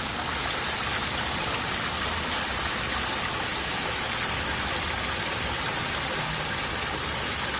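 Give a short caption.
Water from a small man-made waterfall splashing and trickling down a series of flat stone ledges between boulders, a steady splashing hiss.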